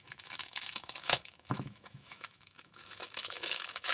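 Thin plastic packaging of a rolled diamond-painting canvas being slit and torn open, crinkling as it is pulled off the canvas. There is one sharp crackle about a second in, and the crinkling grows denser near the end.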